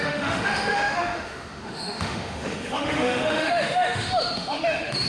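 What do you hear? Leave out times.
A basketball bouncing on a hardwood gym court during a game, with players' and onlookers' voices calling out and echoing around the large hall.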